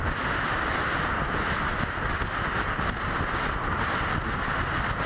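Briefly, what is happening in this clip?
Steady road and wind noise of a car driving at highway speed, an even rushing hiss with no change throughout.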